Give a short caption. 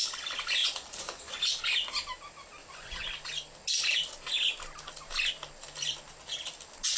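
Pet budgerigars chirping in short, high calls scattered throughout, with some wing flapping.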